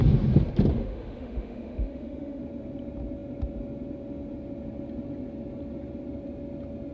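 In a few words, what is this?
sliding door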